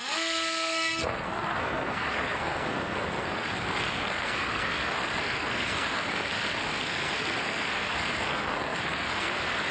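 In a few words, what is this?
model airplane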